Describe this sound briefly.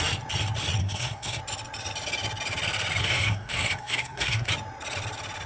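Wood lathe turning a wooden spindle while a hand-held turning chisel cuts it: a rasping scrape of the blade peeling shavings, in repeated strokes with short breaks, over a steady hum.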